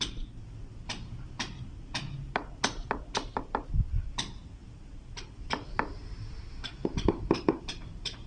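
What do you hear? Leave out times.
Rubber mallet tapping a ceramic floor tile down into a bed of tile adhesive.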